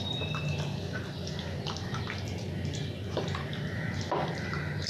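A bare hand squishing chicken pieces through a thick yogurt marinade in a bowl: faint wet squelches and small clicks, with one louder squelch about four seconds in.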